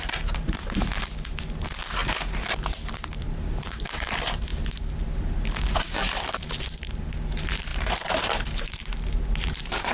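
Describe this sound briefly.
Plastic and foil packaging crinkling and rustling as it is handled: a foil zip bag, small clear zip bags of dried hamster food, and a paper bag being packed into a cardboard box. The crackle comes in quick, irregular bursts of handling with no steady rhythm.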